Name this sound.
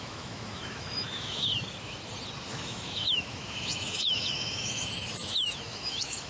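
bird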